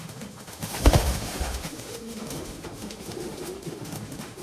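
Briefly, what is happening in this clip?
Racing pigeons cooing while they peck feed off a loft floor, with a patter of fine beak taps.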